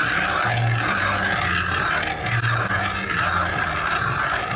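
Two marbles rolling round and round a clear plastic funnel bowl of a marble run: a steady rolling whir that swells and fades in a slow rhythm, with a few faint clicks.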